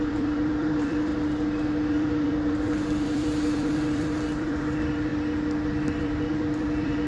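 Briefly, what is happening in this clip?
Aerial tramway machinery running: a steady hum with a constant low tone over a rumble as the cables carry the cabins along the line.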